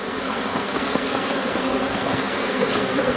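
A cluster of honeybees buzzing around their cut-off, handheld comb: a steady drone that grows slightly louder.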